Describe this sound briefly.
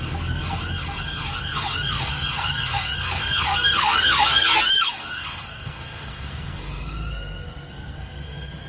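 Emergency vehicle siren wailing in slow rising and falling sweeps.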